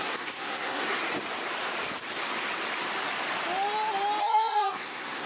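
Mountain stream rushing over rocks, a steady loud hiss of water throughout. About three and a half seconds in, a voice lets out one long drawn-out sound lasting about a second.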